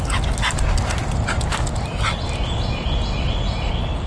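A dog giving a quick series of short, sharp play barks and yips over the first two seconds.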